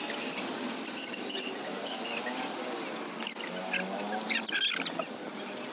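Young children playing: faint children's voices, with short high chirps in the first half and a couple of sharp high clicks or squeals near the end.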